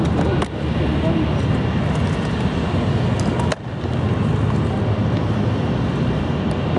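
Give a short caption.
Sharp knocks of SCA fighters' swords striking round shields and armour.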